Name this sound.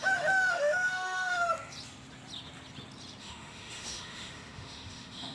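rooster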